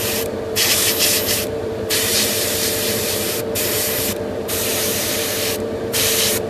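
Airbrush hissing as it sprays thinned red paint onto a small plastic model part, in about seven short bursts with brief pauses between them. A steady hum from the spray booth's extractor fan runs underneath.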